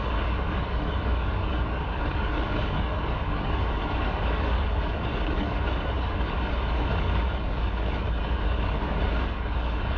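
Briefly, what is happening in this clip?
Onboard sound of a motorcycle riding at steady speed: engine and wind noise blending into a continuous low rumble without breaks.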